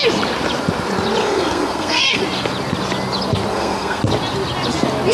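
A football being kicked: a few short, sharp thuds, the loudest about three-quarters of the way through, among faint distant shouts of players.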